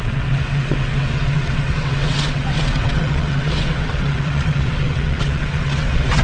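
Off-road vehicle engine running steadily at low speed, a low even drone, with a few sharp clicks or knocks scattered through it.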